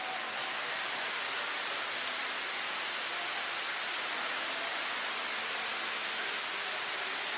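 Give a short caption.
Water cascading down a multi-storey indoor waterfall wall, a steady, even rushing hiss.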